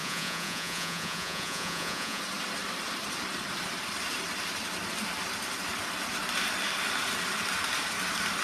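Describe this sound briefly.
Model trains running on layout track: a steady electric-motor hum and the running noise of small wheels on rails.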